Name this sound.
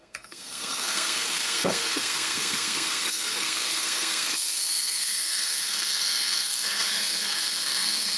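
belt grinder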